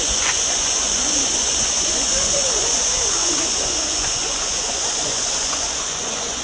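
Steady outdoor background hiss with no distinct event, and faint wavering sounds about a second to three and a half seconds in.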